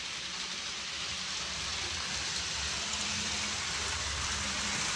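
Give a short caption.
Hornby model trains running round the layout's track.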